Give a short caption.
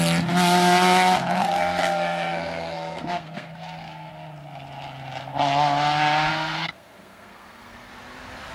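Rally cars passing one after another at full attack, small front-wheel-drive hatchbacks such as a Peugeot 106 and a Citroën Saxo. Each engine revs hard and drops in pitch as the car brakes and changes gear. There are three passes, and the first two cut off suddenly.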